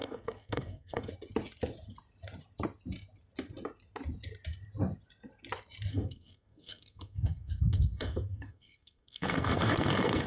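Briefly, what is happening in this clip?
Volcanic gravel scooped by hand from a plastic bag and spread onto a plant pot: small stones clinking and crunching, with the bag crinkling.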